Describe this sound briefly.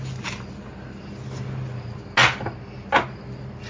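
Wooden pepper mill grinding.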